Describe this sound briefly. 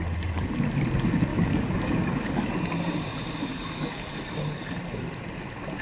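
Scuba diver breathing through a regulator, heard underwater.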